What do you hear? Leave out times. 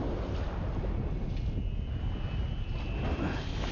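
Wind blowing on the microphone over the wash of sea waves, a steady low rumble.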